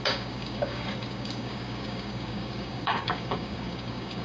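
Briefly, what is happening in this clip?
A wooden spatula taps and scrapes against a frying pan as chopped naga-negi and corn are stir-fried over a sizzle, with a steady low hum underneath.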